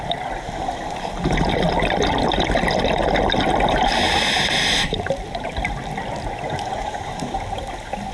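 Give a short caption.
Scuba diver breathing through a regulator underwater.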